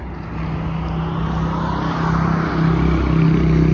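Car engine running, heard from inside the cabin: a steady low hum over a rumble, growing gradually louder.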